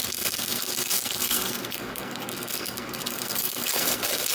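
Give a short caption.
Kitchen handling sounds.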